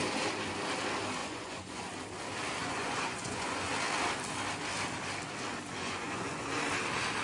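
Ground firework fountain spraying sparks with a steady hiss that swells and eases slightly.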